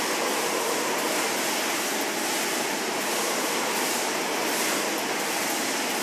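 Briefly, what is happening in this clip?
Steady, loud mechanical din of a running pasta packaging line: multihead weighers, bagging machines and a carton case packer working together in a factory hall.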